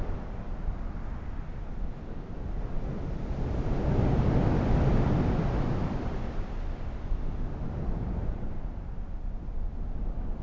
Waves Under The Pier, Southwold, Suffolk, UK - Waves
Recording under the pier produces a slightly different acoustic to the gently breaking waves.
Captured with a MixPre 3 and 2 x Rode NT5s
England, United Kingdom